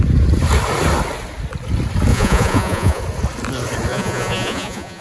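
Wind buffeting the microphone, loudest at the start and easing off, over choppy lake water washing onto the shore.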